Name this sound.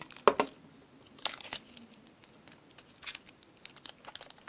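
foil and tape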